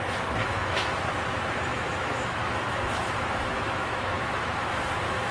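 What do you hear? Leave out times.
Steady hiss of room tone.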